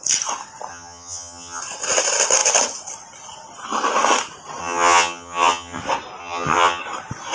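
Hard ice coated in matcha powder being bitten and chewed in the mouth, with crisp crunching and crackling. A dense run of crunching comes about one and a half to two and a half seconds in, then separate crunching chews about twice a second.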